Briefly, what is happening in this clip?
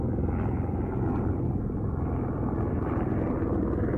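Steady, loud, low rumbling noise with no clear rhythm, plus a faint steady hum underneath.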